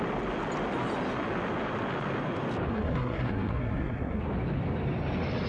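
A long, steady explosion-like rumble, with a falling whistle near the end.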